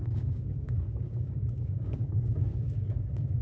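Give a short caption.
Car driving on a gravel road, heard from inside the cabin: a steady low rumble of engine and tyres on the loose surface, with occasional light clicks.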